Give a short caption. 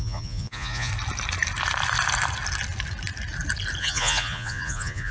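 A couple of sharp clicks as clam shells are set into a metal frying pan.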